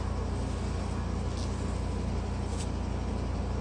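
Steady low hum of room tone with two faint, brief rustles as fingers work toilet paper out of hair.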